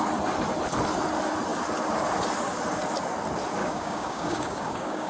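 Steady rumble of diesel heavy equipment and fire apparatus engines running, with a faint steady hum.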